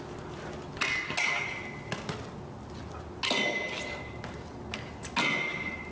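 BMX bike striking a metal pipe rail: four sharp metal clanks, a quick pair about half a second in, then one near the middle and one near the end. Each leaves the rail ringing with a high tone that fades quickly.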